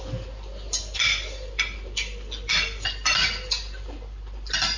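Forks and spoons clinking and scraping against dinner plates as people eat, an irregular string of short sharp clinks, the loudest a little over a second in.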